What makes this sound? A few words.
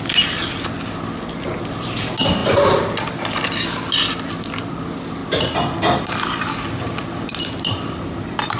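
spoon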